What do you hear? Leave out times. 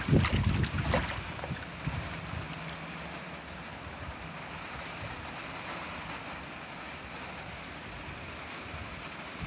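A steady hiss of falling water.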